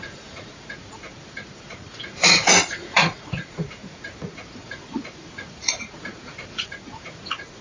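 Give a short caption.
Knife and fork clinking against a dinner plate while eating.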